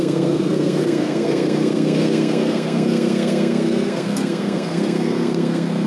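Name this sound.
engine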